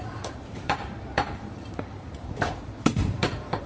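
Butcher's cleaver knocking against a wooden chopping block while cutting goat meat, in about eight irregular strikes that come faster near the end.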